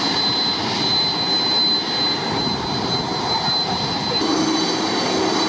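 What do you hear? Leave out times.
Boeing 747's four jet engines at high thrust, heard from directly behind the aircraft: a loud, steady jet-blast noise with a thin high whine on top.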